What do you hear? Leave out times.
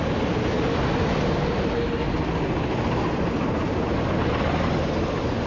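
Racing go-kart engine running hard, heard onboard from the kart at close range, loud and steady as the kart laps the circuit, its pitch shifting slightly through the corners.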